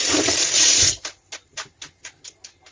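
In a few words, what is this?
water tap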